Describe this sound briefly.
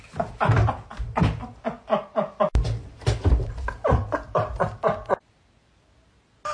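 Helpless, uncontrollable laughter.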